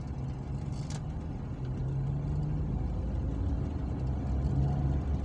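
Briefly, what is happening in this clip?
Car engine and road noise heard from inside the cabin while driving slowly along a street, a steady low hum that rises and falls a little in pitch, with a few light clicks and rattles.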